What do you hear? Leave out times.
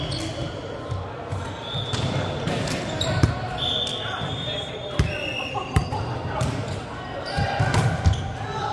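A volleyball thudding on a hardwood sports-hall floor several times, with sneakers squeaking on the court and players' voices echoing in the large hall.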